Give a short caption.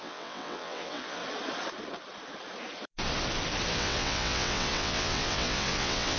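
The steady rushing roar of Niagara's Horseshoe Falls, heard from the brink above the plunge.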